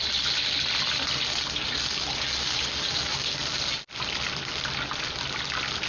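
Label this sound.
wok sizzling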